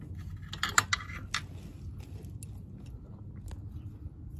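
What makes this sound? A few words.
ratchet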